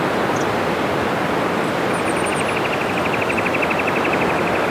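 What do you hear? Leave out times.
Steady wash of distant ocean surf.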